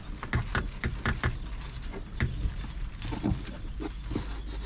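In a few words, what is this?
wind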